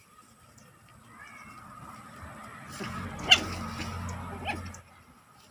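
Puppies play-fighting, with faint whimpers and one sharp, high yip about three seconds in.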